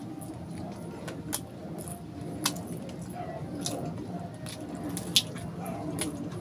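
Close mouth sounds of eating fried chicken by hand: chewing, finger-licking and several sharp wet smacks and clicks, over a steady low background rumble.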